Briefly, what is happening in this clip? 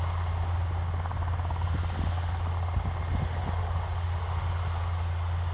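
Twin-engine Eurocopter AS-532U2 Cougar Mk.II military helicopter hovering low over an underslung load, its main rotor beating steadily and deeply over a dense, even engine and rotor noise.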